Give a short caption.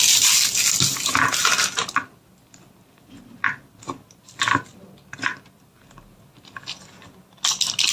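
Plastic Chupa Chups lollipop wrappers crinkling and tearing under the fingers as they are unwrapped, in two long spells of crackling.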